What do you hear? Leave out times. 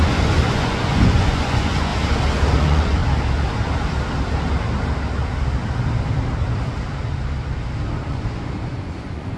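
Wind rumbling on a phone's microphone over a wash of city traffic noise.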